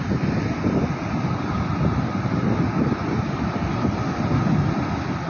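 Wind buffeting the phone's microphone in a heavy, uneven rumble over the steady rush of ocean surf breaking on the beach.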